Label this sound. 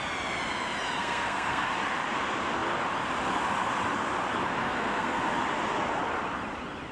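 siren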